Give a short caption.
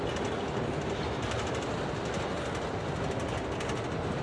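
A train's cars rolling past on the track.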